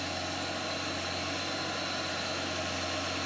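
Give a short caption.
Mitsubishi Fuso Fighter HD truck's diesel engine running steadily as the truck drives over a dirt road, growing louder as it approaches and passes close.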